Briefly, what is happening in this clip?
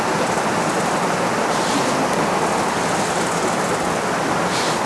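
Loud steady rushing noise with no speech, like a heavily boosted background hiss.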